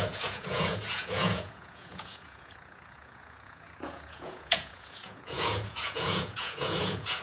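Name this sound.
chainsaw file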